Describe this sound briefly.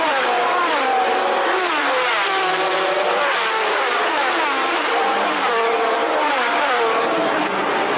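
1970s Formula One cars racing past, several engines revving hard and overlapping, each climbing in pitch and dropping back at the gear changes.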